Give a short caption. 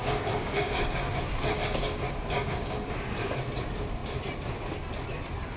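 Steam-hauled train carriage rolling along the track, heard from on board: a steady rumble with wheels clicking and rattling over the rails.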